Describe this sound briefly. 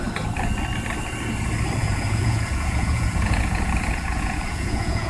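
Cordless drill turning a long spade bit through an RV roof, the motor running steadily.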